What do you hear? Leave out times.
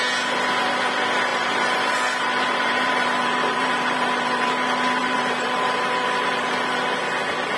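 Elu DAH 176 planer-thicknesser running steadily with a motor whine while boards are fed through and planed, the cutting noise shifting as each board goes in and out.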